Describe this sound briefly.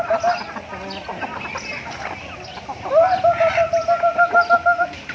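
A flock of young chickens calling while feeding.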